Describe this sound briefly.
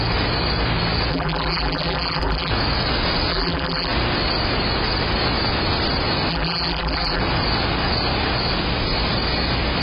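Crickets chirping steadily and faintly at night over the steady hiss of a Blink XT2 security camera's microphone.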